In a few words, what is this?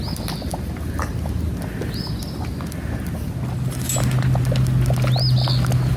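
bird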